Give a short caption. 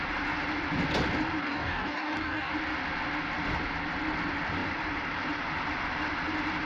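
Passenger train at speed heard from inside its last car.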